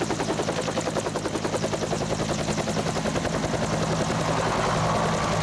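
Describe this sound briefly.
Bell UH-1H Iroquois 'Huey' helicopter flying, its two-bladed main rotor beating rapidly and evenly over a steady turbine engine hum.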